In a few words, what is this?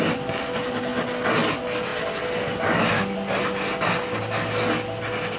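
art tool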